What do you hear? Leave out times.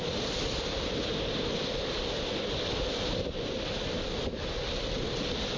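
Whitewater of a Colorado River rapid, a loud, even rush of water from a kayak-mounted camera.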